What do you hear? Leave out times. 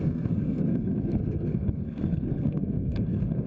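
Steady wind rumble on the microphone of a camera mounted low on a moving folding bike, mixed with road and tyre noise, with scattered light clicks and rattles.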